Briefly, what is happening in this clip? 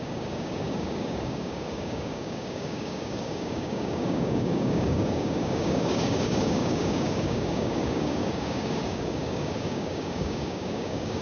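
Rough sea surf breaking and washing over shoreline rocks: a continuous rush of foaming water.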